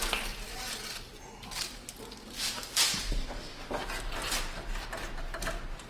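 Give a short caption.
Hands working parts loose around a car's radiator: rustling and scraping with scattered light metallic clinks and knocks.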